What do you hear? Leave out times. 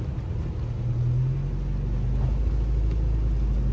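Car driving, heard from inside the cabin: a steady low rumble of engine and road noise.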